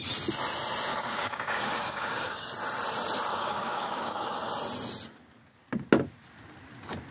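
Aerosol can of starting fluid spraying into a diesel engine's air intake: a loud continuous hiss lasting about five seconds that cuts off suddenly, followed by a couple of light clicks. The spray primes the engine before cranking.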